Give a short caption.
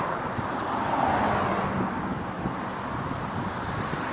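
Road traffic: several vehicles passing one after another in slow swells, with wind noise on the microphone.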